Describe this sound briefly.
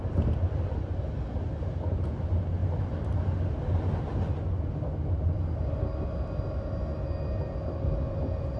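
Hankyu 7300 series electric train with Toyo IGBT inverter running along the line: a steady low rumble of wheels on rail with scattered clicks over joints.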